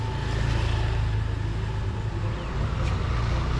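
Motor scooter engine running as it rides past close by, a steady low engine note.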